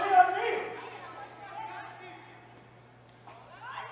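Several voices shouting and chattering over one another, loudest about half a second in and dying away toward the end, over a steady low hum.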